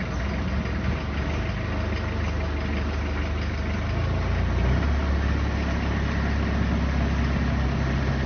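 Longtail boat's engine running steadily as the boat moves along the canal; a little over halfway through its drone deepens and grows louder as it picks up speed.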